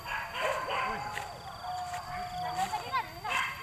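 Boar-hunting dogs barking and whining, with a few quick rising yelps about three seconds in, over people talking in the background.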